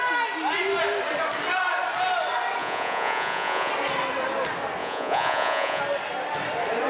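Basketball bouncing on a gym floor as it is dribbled up the court, amid the voices of players and spectators echoing in the gym.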